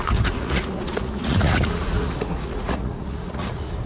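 One-wheel electric skateboard climbing a steep dirt slope at a crawl, its hub motor pulling near full current: the tyre scuffs and crunches over loose dirt with a few sharp knocks, the loudest a short rough scrape about one and a half seconds in.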